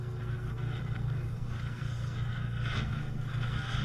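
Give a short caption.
A sailing yacht's inboard engine running steadily as it manoeuvres into a berth.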